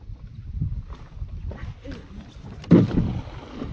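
A cast net thrown from the bow of a boat lands on the water with one loud splash about three seconds in, over a low rumble of wind on the microphone.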